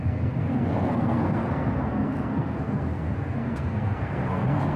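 Steady road traffic noise: a rumble and hiss of passing cars on a busy city street.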